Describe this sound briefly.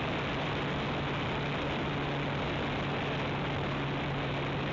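Motor and propeller of a radio-controlled glider heard from an onboard camera, a loud steady drone mixed with rushing air noise.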